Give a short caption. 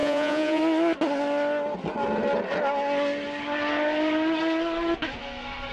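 Race car engine running hard at high revs up a hill-climb course. Its pitch climbs under acceleration and drops sharply at each gear change, several times over.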